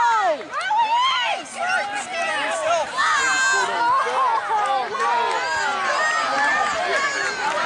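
Many overlapping high-pitched voices, children and spectators shouting and calling out at once, continuously, with no single clear words.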